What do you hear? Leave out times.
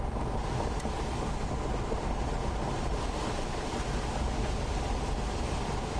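Tornado wind and rain.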